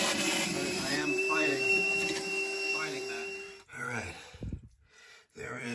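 Milwaukee M18 cordless wet/dry vacuum running with a steady whine as its hose sucks the water out of a toilet tank. The sound stops about three and a half seconds in.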